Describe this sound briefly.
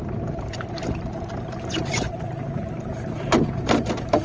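Steady hum of an idling outboard motor on a small aluminium boat.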